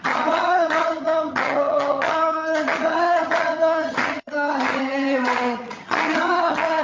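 A group of women singing together while clapping their hands in a steady beat, a few claps a second. About halfway through the sound cuts out for an instant, then the singing and clapping go on.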